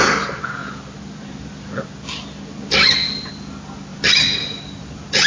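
Hand file rasping across a key, about five strokes a little over a second apart, two of them with a brief high metallic ring. The file is taking material off a factory-cut key that is cut higher than needed, before impressioning.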